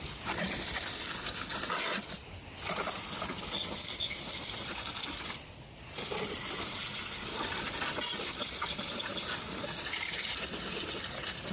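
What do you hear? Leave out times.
Water from a garden hose spraying through a lawn mower deck's wash-out port, spattering and clattering against the inside of the deck.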